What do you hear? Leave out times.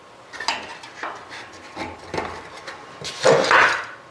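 Aluminium aircraft parts being handled and fitted by hand.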